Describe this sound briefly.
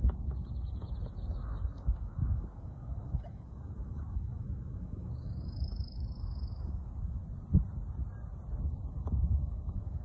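Wind buffeting the microphone as a gusty low rumble.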